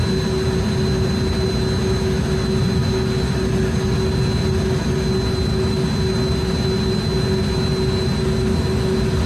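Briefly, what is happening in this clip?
Jet aircraft on the flight line running steadily.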